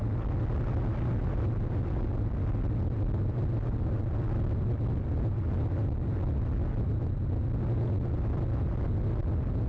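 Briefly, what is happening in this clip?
Wind buffeting an outdoor microphone: a steady, loud, low rumble with no distinct events.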